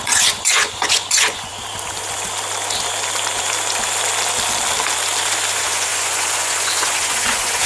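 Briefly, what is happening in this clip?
Metal spatula stirring and scraping a thick spice sauce around a metal wok, over a steady sizzle from the pan.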